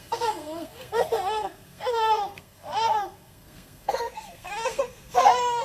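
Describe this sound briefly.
Babies babbling to each other in a string of short, high-pitched calls and squeals, one after another.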